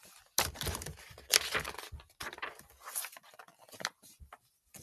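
Pages of a large picture book being turned and handled: irregular paper rustling and flapping.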